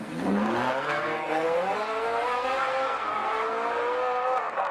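Ferrari 458's naturally aspirated V8 accelerating hard as the car pulls away, its note rising steeply over the first two seconds and then holding high, with a brief dip about three seconds in and another near the end.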